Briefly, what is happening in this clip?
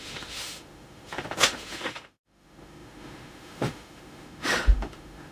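A few short, soft noises from a person breathing out and shifting in his seat.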